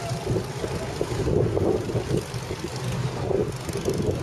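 Go-kart engines running as a pack of karts goes round the circuit, heard from trackside as a steady low hum with uneven swells as the karts rev.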